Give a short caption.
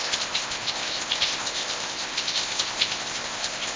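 Steady rain falling, a dense hiss of many small drops.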